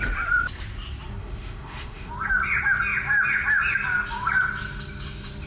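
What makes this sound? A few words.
animal call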